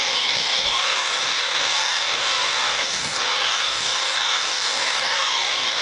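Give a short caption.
A power tool running steadily, with many small clicks and rattles through it.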